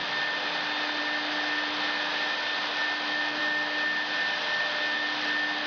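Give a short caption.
CNC router machine running: a steady, even whine with a hiss behind it, unchanging throughout.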